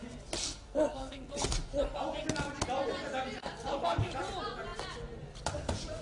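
Voices calling out in a large hall, over a series of sharp, irregular slaps of boxing gloves landing as two boxers trade punches at close range.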